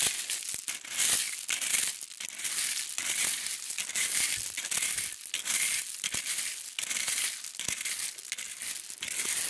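Crushed rock being raked aside with a small metal hand rake: a rapid, irregular scraping and clattering of stones.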